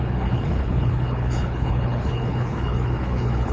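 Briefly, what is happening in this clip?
Street traffic noise with a steady low engine hum, as from a vehicle idling.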